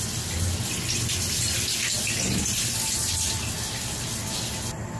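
Chicken tinola broth heating in a covered pan on a gas stove, a steady bubbling hiss with fine crackling under the glass lid. The hiss drops away abruptly about five seconds in.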